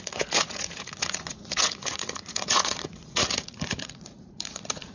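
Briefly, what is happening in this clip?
Cellophane wrapper of a 2019-20 Panini Mosaic NBA cello pack crinkling and tearing as the pack is opened.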